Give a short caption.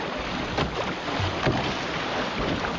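Water rushing and splashing along the hull of a one-person outrigger canoe (OC1) as it is paddled through chop, with wind on the microphone.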